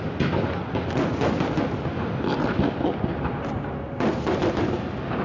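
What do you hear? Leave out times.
Fireworks display: aerial shells bursting in a rapid, near-continuous barrage of bangs with no pauses.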